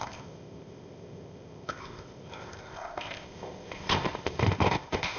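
Soda poured in small splashes from a plastic bottle into cups of water, faint and broken. Near the end comes a quick run of sharp plastic clicks as the bottle's screw cap is twisted back on.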